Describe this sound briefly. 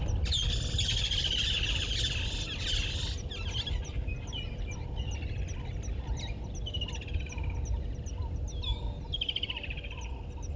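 Wild birds chirping and calling in the bush, many short repeated calls.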